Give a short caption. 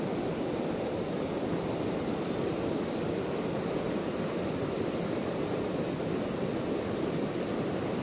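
Fast-flowing river water rushing steadily over and around rocks.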